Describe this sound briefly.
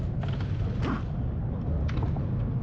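Steady low hum of workshop background noise, with a few light clicks and knocks of parts being handled around a car's front strut mount.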